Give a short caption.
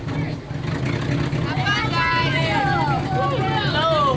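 Old pickup truck's engine running steadily as it tows a loaded hay wagon, with people's voices calling out over it.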